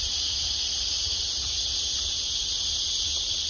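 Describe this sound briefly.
Steady, high-pitched chorus of insects droning on without a break.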